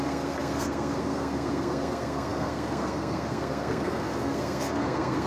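Steady cabin noise of a Marcopolo G6 1200 intercity coach cruising on the highway: engine drone and tyre and road noise with a constant low hum, and two faint clicks, about a second in and near the end.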